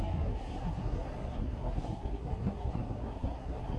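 Loud, uneven rush of wind buffeting the microphone of a camera riding in a spinning giant chain swing ride's gondola, heavy in the low end.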